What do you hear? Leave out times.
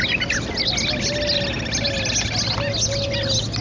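Several small birds chirping.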